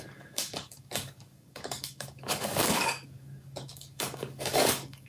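A knife cutting through the plastic wrap and packing tape on a cardboard box: small scratches and taps, with two longer slicing rips about two and a half and four and a half seconds in.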